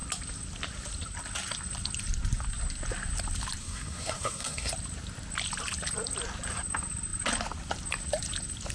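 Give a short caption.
Low wind rumble with scattered small clicks and wet squelches as a thin metal crab hook probes and digs into mud crab burrows on a tidal mudflat. A faint steady high whine runs underneath.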